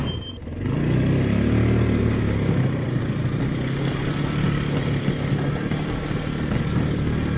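Vehicle engine running under way, the revs picking up about half a second in and then holding steady.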